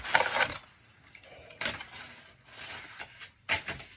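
Crumpled brown kraft paper wrapping crinkling and rustling as it is handled for about the first second, then a few brief, softer rustles.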